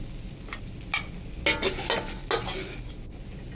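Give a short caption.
Long-handled metal spatula scraping and knocking against a steel wok and a small bowl as fried rice is scooped up and packed. About nine sharp, irregular clicks ride over a faint, steady sizzle of rice in the wok.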